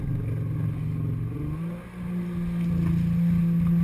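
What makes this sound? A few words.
engine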